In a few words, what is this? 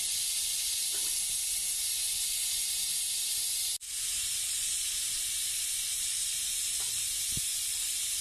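hiss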